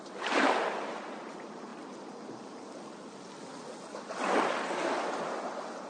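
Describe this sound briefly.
Small waves splashing onto a shore.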